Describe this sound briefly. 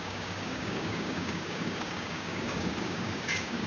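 Steady rain shower: an even hiss of rain.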